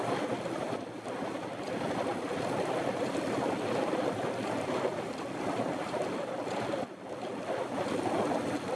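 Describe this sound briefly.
Wind rushing over the microphone of a handlebar-mounted camera on a road bike moving at speed.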